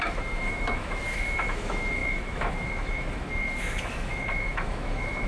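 A vehicle's reversing alarm beeping over and over in one steady high tone, with a few light clicks and knocks of hands and tools on the truck's radiator.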